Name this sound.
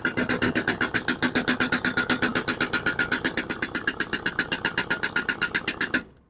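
impact wrench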